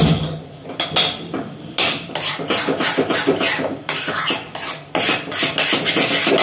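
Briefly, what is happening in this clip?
Steel spoon stirring and scraping a thick milk-powder batter around a black kadai: a quick, uneven run of scrapes with sharper clinks of metal on the pan, the mixture being kept moving over low heat so it doesn't lump.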